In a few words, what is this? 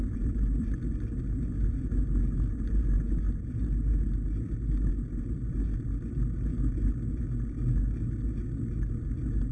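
wind noise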